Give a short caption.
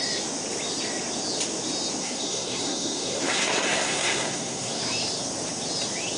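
Golden retrievers swimming in a river, the water splashing a few times, over a steady high drone of summer insects.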